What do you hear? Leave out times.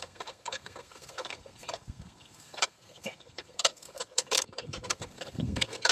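Steel spanners and bolts clinking and knocking irregularly against the steel housing of a grass-chopper machine during assembly.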